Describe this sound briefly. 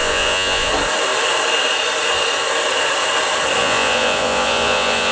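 PM25 CNC mill drilling small holes in an aluminium plate: a steady hiss from the mist-coolant nozzle aimed at the bit, with a thin steady high whine of the spindle under it.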